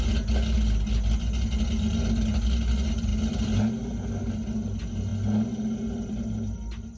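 LS1 V8 in a box-body Chevrolet running at the exhaust, a deep steady idle with small rises in revs about halfway through and near the end. The owner feels it still needs a tune and the idle raised.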